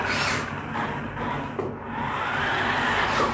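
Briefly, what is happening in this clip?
Electric drive motors of a 4WD twisting RC stunt car whining as it drives on carpet, the pitch rising and falling as it speeds up and slows down.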